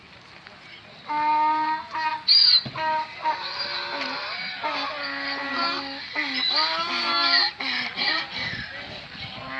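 Donkeys braying loudly: a run of long, drawn-out calls that overlap one another, starting about a second in, with high squealing parts among the low honks.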